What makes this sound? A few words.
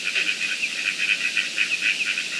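animal chorus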